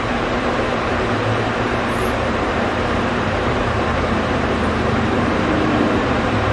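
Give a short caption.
A steady low hum with several faint held tones.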